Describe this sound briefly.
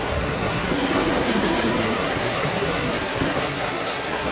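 Ocean surf: a steady rush of waves breaking, with some wind on the microphone.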